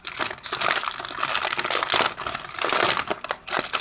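Plastic film wrapper of a Chips Ahoy! cookie pack crinkling and crackling in quick, irregular bursts as fingers pick at it and pull it open.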